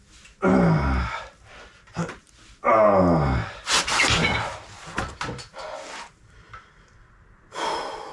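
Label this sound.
human grunt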